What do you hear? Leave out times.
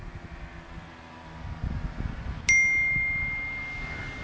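Wind rumbling on the microphone, with faint motorcycle engines at full throttle in the distance, their note rising slightly as the bikes approach.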